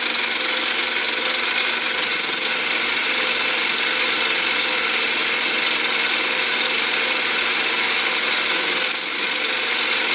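Harbor Freight 7x10 mini lathe running in high gear at about mid speed with a steady motor and gear whine, while a carbide insert takes a light finishing cut of about five thousandths on an aluminum bar. A thin high-pitched tone joins about two and a half seconds in and holds.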